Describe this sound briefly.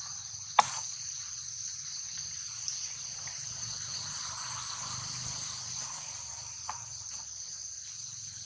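Steady high-pitched insect chorus that drones without a break, with a few faint scattered clicks.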